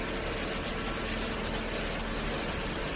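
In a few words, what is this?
baler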